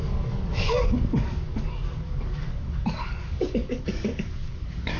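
A person coughs loudly about a second in, followed a couple of seconds later by a string of short voice sounds, over a steady low rumble.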